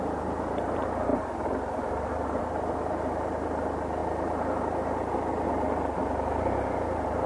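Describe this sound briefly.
A 2015 Triumph Explorer XC's three-cylinder engine running steadily at low revs, heard through the rider's helmet camera, with no revving.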